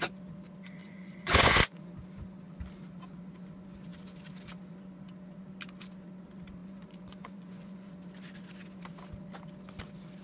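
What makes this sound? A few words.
welder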